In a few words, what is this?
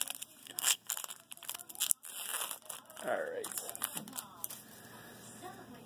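card pack wrapper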